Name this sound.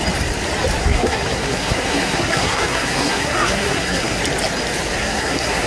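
water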